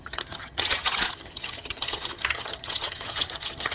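Foil candy wrapper crinkling as it is handled, an irregular crackle.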